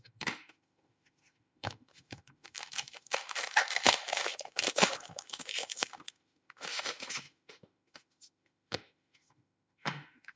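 The foil wrapper of a trading-card pack being torn open and crinkled by hand. A run of crackling rustles starts about one and a half seconds in and is strongest in the middle, with a shorter burst about six and a half seconds in and a few light clicks between.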